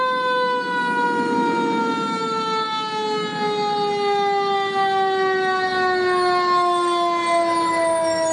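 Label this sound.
siren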